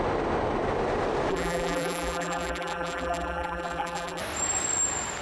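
Background road traffic: the noise of a passing vehicle that slowly fades away, with a short faint sound near the end.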